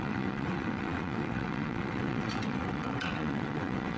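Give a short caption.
Steady hiss from a gas burner heating a small nonstick pan of ghee.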